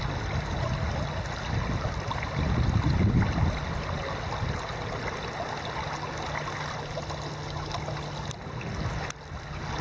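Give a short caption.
Shallow river water running steadily over a gravel and stone bed.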